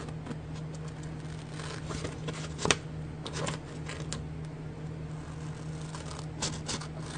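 Scissors cutting through a sheet of printed paper labels: a string of short, crisp snips, one of them sharper about two and a half seconds in, over a steady low hum.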